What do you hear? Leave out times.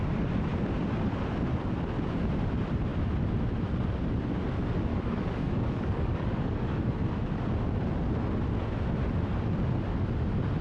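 Heavy wind noise on the microphone of a Kawasaki Z1000SX motorcycle at highway cruising speed, with the bike's engine and tyre noise buried beneath it. It holds steady throughout, with no rise or fall in engine speed.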